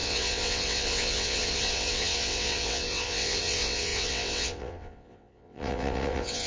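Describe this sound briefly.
An electric knife sharpener's motor runs while a dull bread knife is drawn through its slot, the blade grinding against the sharpening wheels with a steady hum and a bright rasp.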